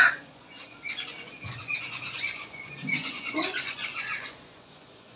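Kitten eating scrambled egg close up: quick runs of wet chewing and lip-smacking. A brief high squeak at the very start is the loudest sound.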